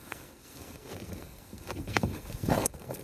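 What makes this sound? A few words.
fishing gear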